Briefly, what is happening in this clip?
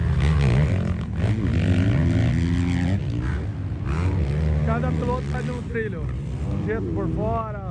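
Several motocross bikes racing through a rutted dirt corner, their engines revving up and down again and again, with a steady low rumble of more bikes on the track. Voices are heard over the engines.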